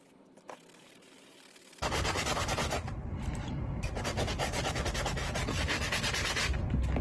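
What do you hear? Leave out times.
A rusty steel chisel blade being scrubbed with an abrasive sanding sponge in lemon juice and rock salt to strip the rust.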